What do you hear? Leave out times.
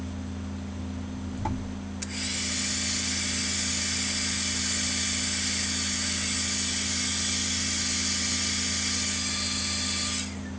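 Airbrush spraying paint with a steady hiss in two long passes.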